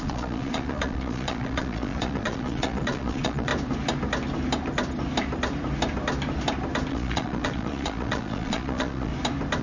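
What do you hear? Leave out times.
Leica CM1850 cryostat being worked through its cutting strokes to trim an OCT-embedded sample.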